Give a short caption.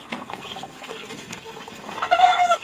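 Chickens clucking.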